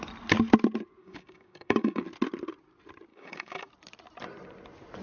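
A thin plate of ice, about a quarter inch thick, cracking and clinking against a plastic bucket as it is broken up and tipped out, in several short clusters of sharp knocks and crackles.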